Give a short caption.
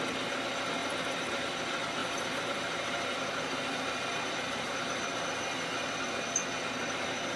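Small benchtop metal lathe running steadily as it turns a shotgun barrel.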